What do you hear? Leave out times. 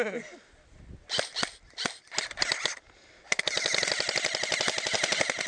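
Airsoft rifles firing.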